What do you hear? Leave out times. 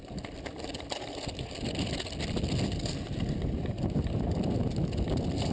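Mountain bike riding over loose volcanic rock and gravel, heard from a handlebar camera: tyres crunching and the bike rattling.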